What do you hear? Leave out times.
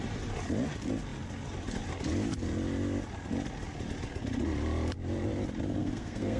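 Dirt bike engine revving up and falling back again and again as the bike is ridden along a twisty trail, with a few sharp knocks and rattles from the bike over rough ground.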